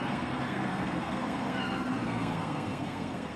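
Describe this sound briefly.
A siren wailing.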